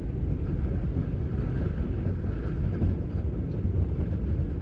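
New York City Subway 4 train running on elevated track, heard from inside the car: a steady, loud rumble of the wheels on the rails and the moving car.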